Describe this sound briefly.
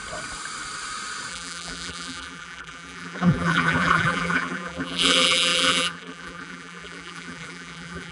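Scuba diver breathing through an open-circuit regulator underwater.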